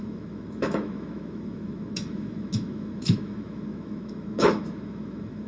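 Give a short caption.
Casino chips clacking against each other and on the felt as bets are taken down from a craps layout after a seven-out: a dozen or so separate clicks, a few louder ones, over a steady low hum.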